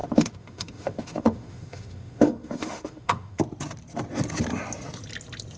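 Hands working a windshield washer pump and its hose and wiring connector at the washer reservoir: a series of irregular small plastic clicks, knocks and rattles.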